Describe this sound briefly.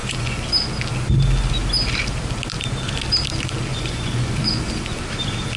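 Ground squirrels nibbling and crunching food close to the microphone: scattered sharp clicks that come in quick clusters several times.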